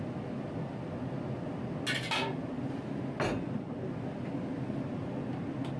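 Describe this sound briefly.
Metal utensil scraping and clanking in a wok and against a ceramic plate, in irregular clinks and knocks as stir-fried food is served out. A steady low hum runs underneath.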